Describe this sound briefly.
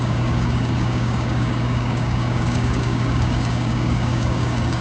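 Steady low machine hum of a kitchen stall, over the sizzle of beaten egg frying in a square metal mould on a flat-top griddle, with a few light knocks of a metal spatula.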